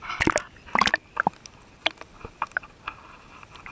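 Small waves slapping and splashing against a camera at the water's surface: a string of sharp wet knocks, the two loudest within the first second, then fainter ones as the camera goes under. A faint steady high hum comes in underwater near the end.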